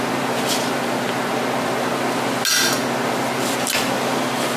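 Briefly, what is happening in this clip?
Hand tools and metal parts clinking against an 18 horsepower Briggs engine being taken apart on a workbench.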